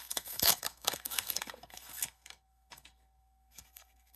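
Freshly opened pack of Garbage Pail Kids sticker cards being handled: the wrapper crinkles and the cards flick and rub against each other in a busy patch for about the first two seconds, then only occasional soft clicks as cards are slid apart.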